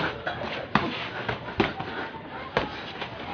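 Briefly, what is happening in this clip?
Boxing gloves landing punches during sparring.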